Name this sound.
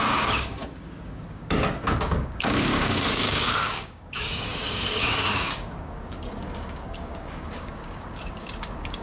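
power tool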